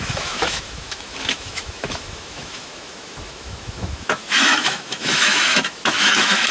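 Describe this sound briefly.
Metal shovel blade scraping crusty ice off a wooden plank deck: long rasping scrapes mixed with many sharp knocks and chops of the blade on ice and boards.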